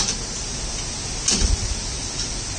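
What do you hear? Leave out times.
A few sharp, isolated clicks and taps from handling a steel tape measure against the car's metal tubing and body.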